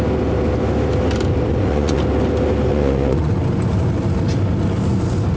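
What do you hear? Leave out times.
Van driving on the road: steady, loud engine and road rumble.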